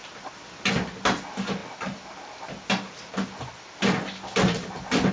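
The plastic flap door of a covered cat litter box clacking and rattling as a kitten bats it with its paw, in a string of short knocks with pauses between.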